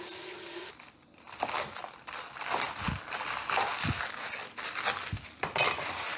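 Kitchen tap running into a steel sink for about a second, then a knife chopping fresh mustard greens on a plastic cutting board: irregular crunching chops through the crisp stems.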